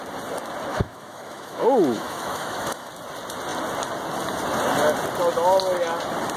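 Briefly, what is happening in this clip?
Dense, rain-like crackling and popping from a glowing lava flow pushing into burning trees and brush.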